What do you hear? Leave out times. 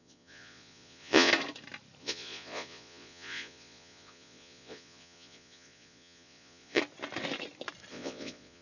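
Marinated chicken deep-frying in hot sunflower oil in a pan, heard as bursts of sizzling.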